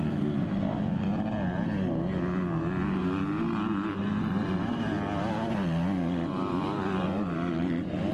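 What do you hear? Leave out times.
Several motocross bike engines revving hard, their pitch rising and falling again and again with throttle and gear changes.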